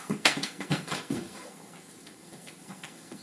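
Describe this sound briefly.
Golden retriever moving about on a hard kitchen floor: scattered claw clicks, footfalls and light knocks.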